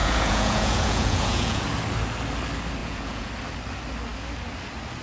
Sound effects > Vehicles
A car passing by from distance on Insinöörinkatu 23 road, Hervanta aera. Recorded in November's afternoon with iphone 15 pro max. Road is wet.
rain, Tampere, vehicle